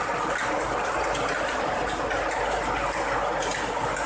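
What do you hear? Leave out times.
Rain falling on leaves and grass: a steady soft hiss with irregular drops ticking on the leaves.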